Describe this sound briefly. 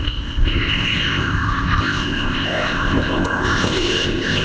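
Dirt bike's engine revving hard and falling back again and again as the rider accelerates, shifts and rolls off through the track's corners and jumps, heard from the rider's own bike.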